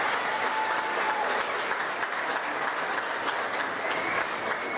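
A seated audience applauding steadily, a dense, even clatter of many hands clapping.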